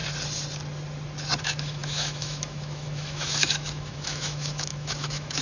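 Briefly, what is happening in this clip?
Paper craft pieces and a clear plastic sleeve being handled.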